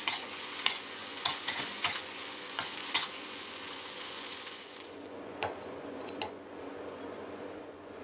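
Crab fried rice sizzling in a metal wok as a spatula tosses and scrapes it, with sharp clicks of the spatula against the pan about twice a second. The sizzle fades out about four and a half seconds in, leaving only a couple of faint taps.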